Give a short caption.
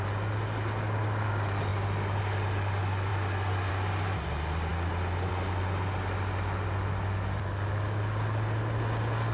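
Heavy diesel engine of a crawler bulldozer running hard and steadily under load.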